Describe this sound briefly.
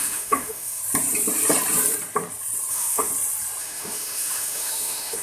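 Long-handled cooking spoon stirring chicken curry in an aluminium pot, working freshly added ground spices into the masala. Irregular clacks and scrapes against the pot sound over a steady sizzle of the wet gravy.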